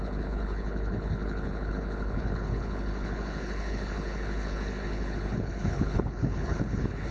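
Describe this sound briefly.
A vehicle engine idling steadily close by.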